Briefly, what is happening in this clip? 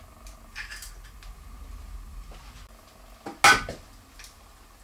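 Eggs being cracked one after another on the rim of a Thermomix TM5's stainless-steel mixing bowl: sharp knocks of shell on metal, with smaller clicks as the shells are pulled apart.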